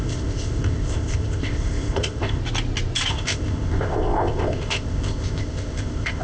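Small 3D-printed PLA parts being fitted together and slid apart by hand to test a slide fit: scattered light plastic clicks and scrapes over a low steady hum.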